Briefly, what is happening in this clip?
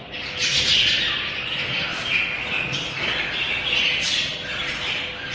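Chickens calling, a busy stream of chirps and squawks.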